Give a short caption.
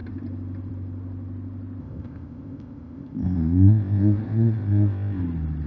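Suzuki Samurai's engine pulling steadily under a loud rushing hiss of water and wind as it wades through a muddy pond.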